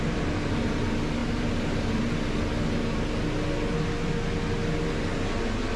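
Steady noise of a cold climate test chamber's refrigeration and air-circulation fans running to hold it at about −19 °C, with a few faint low hum tones under the rushing air.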